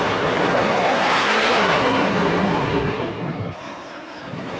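F/A-18 Super Hornet's twin F414 turbofan engines at full power for a carrier catapult launch: loud jet noise that swells and then eases. About three and a half seconds in it drops suddenly to a quieter jet rush with a faint, slightly falling high whine.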